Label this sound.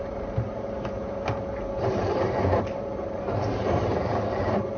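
scraping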